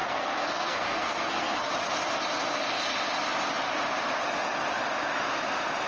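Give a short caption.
Turbine-powered large-scale model helicopters (a Bell JetRanger and a Bell 429) flying together: a steady, even turbine whine over the rush of rotors and exhaust.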